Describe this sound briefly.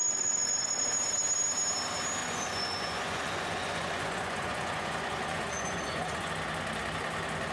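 ADK/ADB diesel multiple unit arriving at a station platform, growing steadily louder as it draws in.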